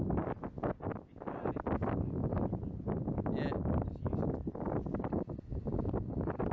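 Indistinct voices, too unclear to make out words, running on and off throughout.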